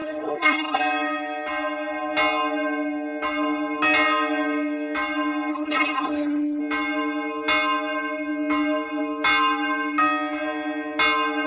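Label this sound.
church bell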